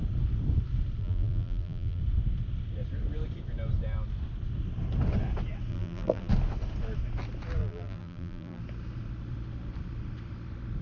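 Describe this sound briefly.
Wind buffeting the microphone on an open ridge launch: a low rumble that swells and eases with the gusts, with faint voices now and then.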